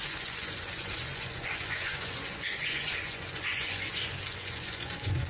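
Oats-and-egg omelette batter sizzling in an oiled non-stick frying pan, a steady hiss, while a wooden spoon spreads it and scrapes against the pan a few times. A short low thump comes near the end.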